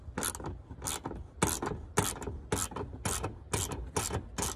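Ratchet wrench with a 10 mm socket clicking in short bursts, about twice a second, as the handle is swung back and forth to unscrew a bolt.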